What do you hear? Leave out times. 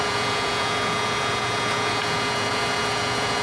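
Steady electrical hum with several constant high tones over a low hiss.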